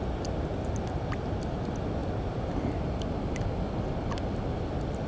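Steady outdoor rushing noise with faint, scattered high-pitched ticks.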